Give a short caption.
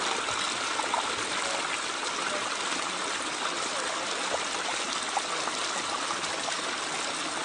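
Small pondless backyard waterfall: water cascading over granite boulders into a shallow rocky stream, a steady splashing and trickling with small droplet plinks through it.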